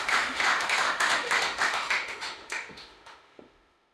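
A small audience clapping, the applause thinning out to a few scattered claps and dying away just before the end.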